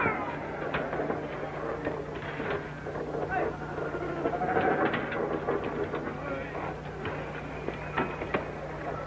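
Animals bleating now and then over a murmur of indistinct voices in a busy street, on an old film soundtrack.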